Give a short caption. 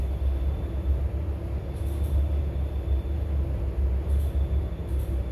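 Mother cat purring steadily as a continuous low rumble while her kittens nurse.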